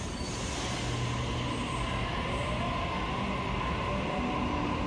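Sydney Trains double-deck electric train pulling out of an underground platform, running with a steady hum and a faint motor whine. A hiss of air fades out at the very start.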